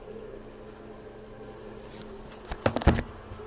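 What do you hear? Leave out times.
A steady electrical buzzing hum.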